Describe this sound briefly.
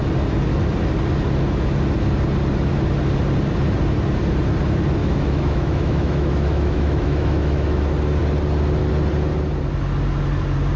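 Cub light plane's piston engine and propeller running steadily in flight, heard from the cockpit.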